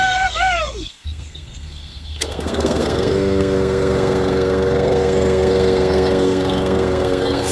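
A short high call that bends up and down in pitch, then a click about two seconds in as a small electric toy motor switches on. The motor runs steadily with an even whir, driving the miniature chaff cutter's flywheel through a belt.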